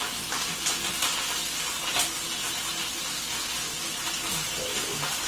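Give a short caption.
Chicken thighs frying skin side down in a skillet: a steady sizzle of chicken fat rendering in the hot pan.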